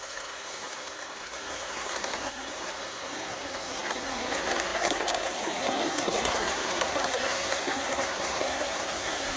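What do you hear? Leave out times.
Wind gusting through the leaves of tall trees ahead of a thunderstorm.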